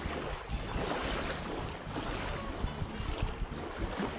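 Wind buffeting the microphone over choppy open water, with small waves lapping.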